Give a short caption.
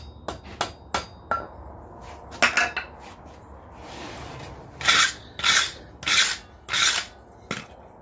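Hand hammer striking hot steel on an anvil horn: a few light taps.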